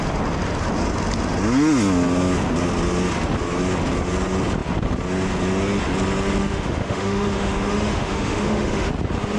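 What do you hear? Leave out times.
Dirt bike engine picked up by a helmet-mounted camera while riding off-road.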